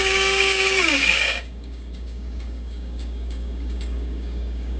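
KRUPS electric blade coffee grinder running with its lid held down, whirring as it grinds. About a second in, it is released and the motor winds down in falling pitch, stopping abruptly. A low steady hum and a few faint clicks follow.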